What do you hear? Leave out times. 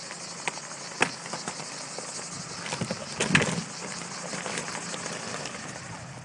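Loose stones crunching and cracking under the tyres of a Dacia Duster as it crawls down a rocky track.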